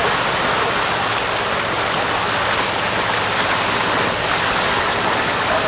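Steady rush of water and air noise aboard a moving canal boat, with the boat's motor humming low underneath.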